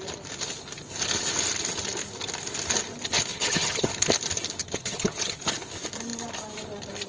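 Black plastic bag crinkling and rustling as it is handled and pulled open, with many irregular sharp crackles.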